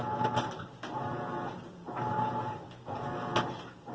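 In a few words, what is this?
laundry machine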